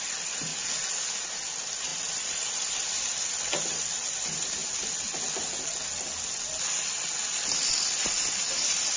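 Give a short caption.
Marinated chicken chops sizzling steadily in oil on a flat tawa griddle.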